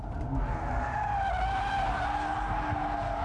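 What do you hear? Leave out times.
Porsche Boxster skidding with its tyres squealing in a wavering, loud screech over the engine held at high revs as the car spins.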